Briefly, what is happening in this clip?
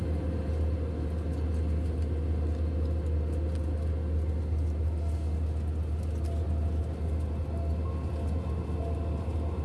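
Steady low drone of an airliner cabin in flight: engine and airflow noise.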